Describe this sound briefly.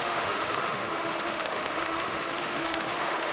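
Beech B200C Super King Air's twin Pratt & Whitney Canada PT6A-42 turboprops running at taxi power: a steady turbine whine over propeller drone as the aircraft rolls past.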